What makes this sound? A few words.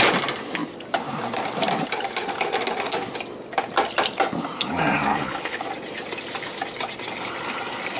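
whisk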